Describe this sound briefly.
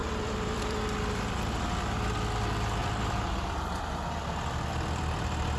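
Diesel engines of two Massey Ferguson tractors, an MF 260 and an MF 375, running together with a steady low rumble.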